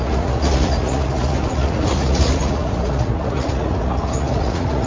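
Bus's Cummins ISBe diesel engine running under way with a steady low rumble and road noise, with scattered light clicks.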